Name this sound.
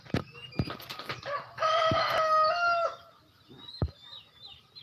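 rooster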